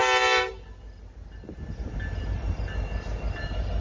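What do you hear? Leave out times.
Diesel freight locomotive's air horn sounding the grade-crossing signal: two blasts, a brief one.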